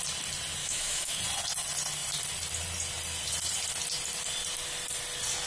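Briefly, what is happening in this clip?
Matar (green pea) kofta balls deep-frying in hot oil in an aluminium kadai: a steady sizzle dotted with many small crackles and pops.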